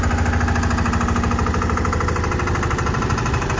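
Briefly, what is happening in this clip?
Massey Ferguson 5118 mini tractor's single-cylinder 825 cc diesel engine running steadily as the tractor is driven, a fast even knocking beat.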